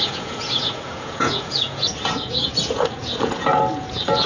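Long wooden spoon stirring and knocking against a large aluminium pot of tripe curry: one sharp knock about one and a half seconds in, then a run of knocks with a brief metallic ring from the pot. Small birds chirp repeatedly throughout.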